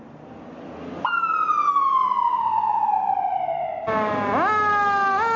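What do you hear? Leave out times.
Emergency vehicle sirens on fire engines and a police car, in several short clips cut one after another. The siren tones sweep up and down, from slow rising-and-falling wails to fast repeating yelps.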